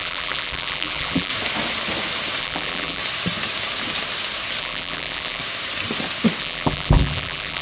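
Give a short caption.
Ginger-garlic paste and mustard seeds sizzling steadily in hot oil in a stainless steel wok, stirred with a wooden spatula that scrapes and knocks against the pan now and then.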